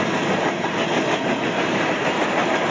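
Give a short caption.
Empty coal hopper cars rolling past: steel wheels clatter over the rail joints in a dense, steady racket.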